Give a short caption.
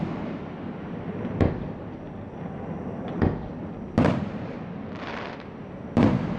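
Aerial fireworks shells launching and bursting: about twenty sharp bangs at irregular intervals, with hissing swells between them.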